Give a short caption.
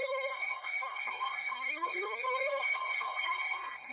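Several weather alert radios sounding their alarms together for a NOAA Weather Radio flood warning.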